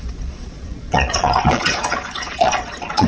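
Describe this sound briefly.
Watercolour brush rinsed in a jar of water.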